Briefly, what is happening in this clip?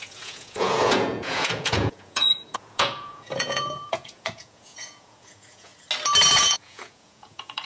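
Blueberries dropped into a stemmed drinking glass, clattering and clinking against it, with the glass ringing.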